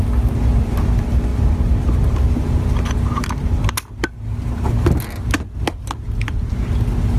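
Handling noise from an air conditioner condenser fan motor being turned in the hands and reassembled. Several sharp metal clicks come in the second half, over a low rumble and a faint steady hum.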